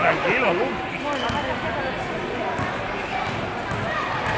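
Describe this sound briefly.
Basketball bouncing on a hard sports-hall court amid the voices of children and spectators.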